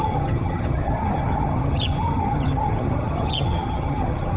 Av Roma, Andrade, León, Gto., Mexico - Afuera de la escuela primaria La Salle Andrade durante la cuarentena por COVID-19 en el primer día de la fase 3.
Outside La Salle Andrade Elementary School during COVID-19 quarantine on the first day of Phase 3.
Normally at this time, it is full of people and cars that come to pick up the children after leaving their classes. Now it is almost alone.
(I stopped to record while going for some medicine.)
I made this recording on April 21st, 2020, at 2:17 p.m.
I used a Tascam DR-05X with its built-in microphones and a Tascam WS-11 windshield.
Original Recording:
Type: Stereo
Normalmente a esta hora aquí está lleno de gente y coches que vienen a recoger a los niños a la salida de sus clases. Ahora está casi solo.
(Me detuve a grabar al ir por unas medicinas.)
Esta grabación la hice el 21 de abril 2020 a las 14:17 horas.